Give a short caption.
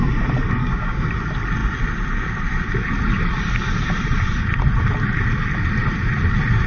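Underwater ambience picked up through a dive camera: a steady low drone of boat engines.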